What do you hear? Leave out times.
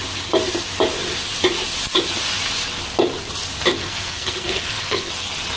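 Tomato, onion and garlic sizzling in a little oil in a stainless-steel wok, with a metal spatula scraping and clinking against the pan in irregular strokes as they are stirred.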